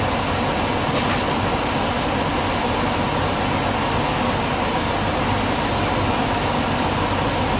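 Steady cabin noise inside an NS ICMm (Koploper) electric intercity train: a constant rumble and hum with an even hiss over it. A brief high rustle sounds about half a second in.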